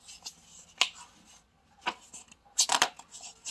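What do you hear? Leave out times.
Pages of a picture book being turned by hand: paper rustling and swishing, with several sharp paper snaps as a leaf flips over.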